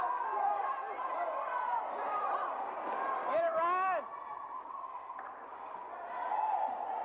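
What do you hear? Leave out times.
Basketball game in a gym: indistinct voices of players and spectators calling out over a steady hubbub, with many short, sharp squeaks of sneakers on the court floor.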